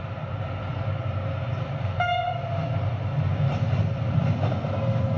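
Passenger train running, a steady rumble that grows slightly louder, with a short horn note about two seconds in.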